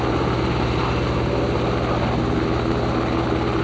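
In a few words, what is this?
helicopter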